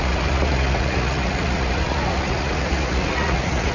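Steady city street traffic noise, an even low rumble of road vehicles.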